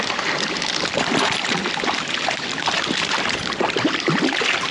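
Hooked trout splashing and sloshing at the surface as it is reeled in on a light spinning rod, with many irregular sharp splashes.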